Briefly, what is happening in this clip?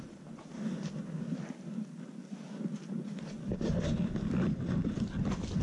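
Ginger-and-white kitten purring steadily close to the microphone, a low throbbing rumble, with a few brief knocks and rubs of handling.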